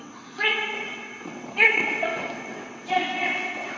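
A dog barking three times, a little over a second apart. Each bark rings on and fades in a large echoing hall.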